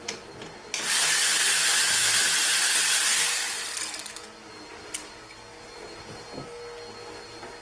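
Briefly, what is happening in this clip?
Pneumatic air ratchet running in a short burst.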